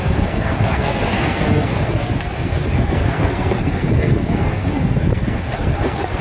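Sea waves washing against a rocky shoreline, with wind buffeting the microphone in a steady low rumble.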